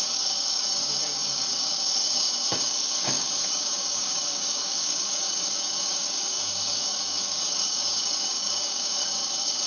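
Hongtuan automatic incense stick making machine running with a steady high hiss, with two light clicks about two and a half seconds in.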